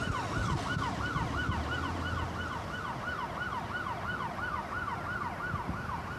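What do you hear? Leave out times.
New Jersey State Police car siren sounding a yelp.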